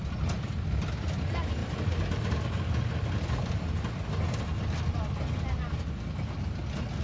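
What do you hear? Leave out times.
Jeep engine running and tyre noise on a bumpy dirt road, heard from inside the cabin, with scattered rattles and knocks as the vehicle jolts along.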